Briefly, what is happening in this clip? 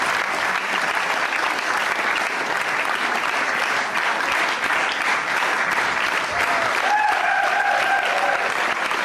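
Theatre audience applauding steadily.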